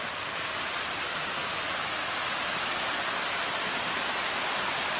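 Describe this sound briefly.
Spring water cascading down a small waterfall over mossy rocks: a steady rush that grows gradually louder throughout.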